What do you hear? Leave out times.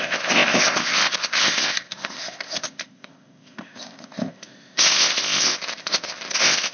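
Cardboard Lego box being opened and sealed plastic bags of Lego pieces handled.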